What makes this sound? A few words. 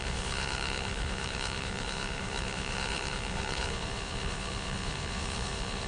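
electrical hum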